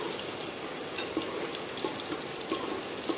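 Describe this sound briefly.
Sliced onions sizzling in hot oil in an aluminium pot, with a slotted metal spatula scraping and clicking against the pot now and then as they are stirred.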